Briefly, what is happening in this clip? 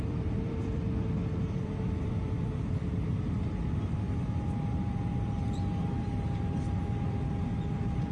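Airbus A319 cabin noise heard from a window seat over the wing: a loud, steady rush of jet engines and airflow with two steady engine hums on top.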